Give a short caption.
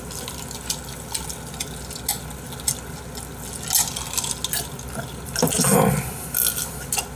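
Sipping and swallowing cola from glasses at a table: scattered light clicks and taps of glass and mouth.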